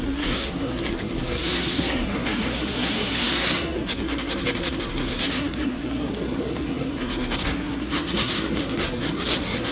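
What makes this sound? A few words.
crayon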